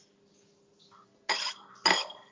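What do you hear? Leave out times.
Short, sharp scrapes and clicks of a carving tool cutting into a pumpkin, spaced irregularly.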